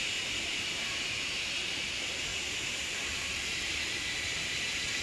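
Steady high-pitched hiss with no distinct calls or knocks.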